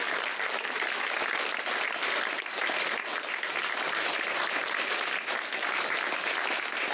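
Audience applauding: dense, steady clapping from a large crowd that cuts off abruptly near the end.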